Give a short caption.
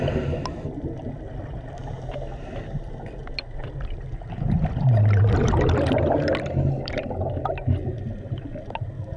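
Scuba diver breathing through a regulator, heard underwater.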